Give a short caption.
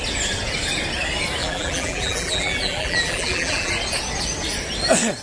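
Many caged songbirds singing at once in a songbird contest, a dense chorus of chirps and trills, with crowd noise low beneath.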